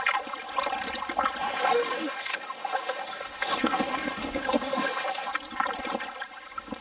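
Kayak paddle strokes in calm water: the paddle blades splashing in and water dripping and trickling off them in uneven surges about once a second, easing off near the end.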